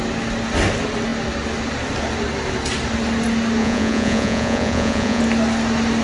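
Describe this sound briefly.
A steady mechanical hum holding one constant low tone over a low rumble.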